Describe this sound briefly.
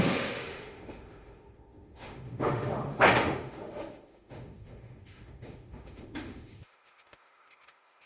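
Hands handling tools and materials at a workbench.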